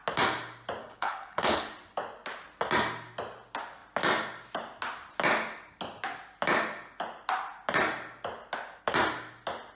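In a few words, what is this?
table tennis ball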